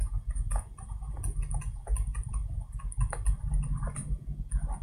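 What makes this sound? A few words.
stylus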